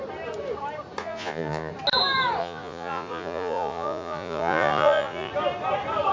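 Players and spectators shouting across a lacrosse field, with a louder shout about two seconds in. A few sharp clacks of lacrosse sticks come in the first two seconds.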